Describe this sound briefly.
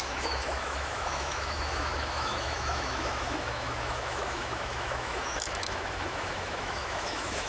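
River water running steadily over a shallow riffle, with faint small-bird chirps.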